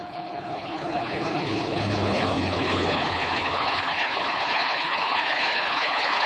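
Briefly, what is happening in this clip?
A passenger train passing close below.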